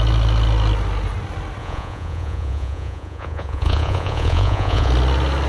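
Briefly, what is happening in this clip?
Belarus 925 tractor's diesel engine running steadily while its rear rotary tiller churns dry, cracked soil.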